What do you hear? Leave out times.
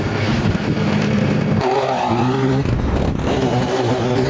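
Lawn mower engine running steadily, its pitch shifting a couple of times.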